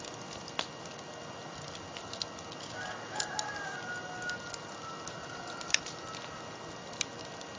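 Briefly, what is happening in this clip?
Wood fire crackling: sharp, irregular pops and snaps over a faint steady hiss.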